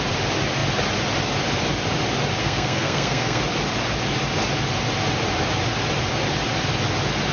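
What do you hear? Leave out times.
Steady, loud machinery noise from a fish-processing line on a factory ship, with conveyors and processing machines running continuously.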